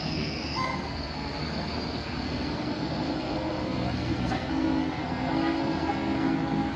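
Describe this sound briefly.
Heavy diesel engine of a high-deck tour bus running as it swings round a tight hairpin bend, amid passing road traffic. Short high-pitched squeals come and go a few times.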